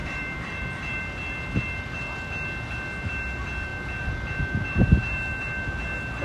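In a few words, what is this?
train horn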